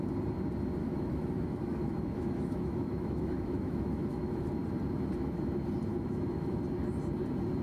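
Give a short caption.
Cabin noise of a Boeing 737-800 taxiing at idle, its CFM56-7B engines running as a steady low rumble with a few faint steady tones above it, heard from inside the cabin.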